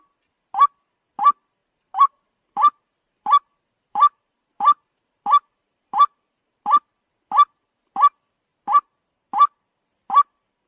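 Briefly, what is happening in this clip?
White-breasted waterhen calling: a burst of harsh chattering croaks.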